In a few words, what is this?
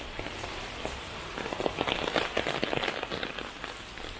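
rain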